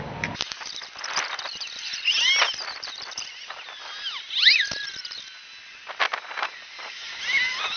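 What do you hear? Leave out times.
Soft scratchy strokes of a paintbrush laying primer onto a sanded wooden chair, with birds calling now and then.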